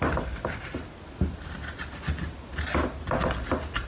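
Spoon scraping out the seeds and stringy pulp from inside a halved winter squash, as a series of short, irregular scrapes.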